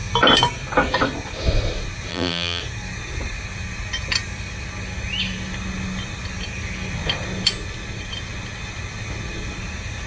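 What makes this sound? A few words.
metal parts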